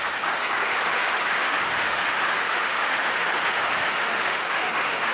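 Audience applauding, a sustained round of clapping that starts at once and keeps up steadily.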